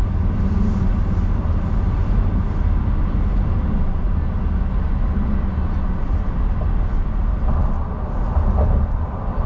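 Steady low rumble of tyre and road noise inside a car's cabin while driving on a highway.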